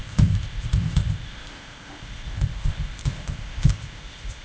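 Typing on a computer keyboard: an irregular run of key clicks with soft thumps as code is entered.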